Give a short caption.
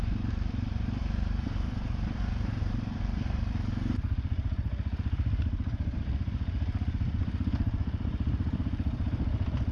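CFMoto 520S ATV's single-cylinder engine running steadily as the quad is ridden along a grass track.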